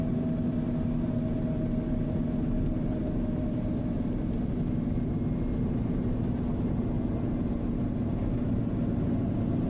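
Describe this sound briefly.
A car driving at a steady speed.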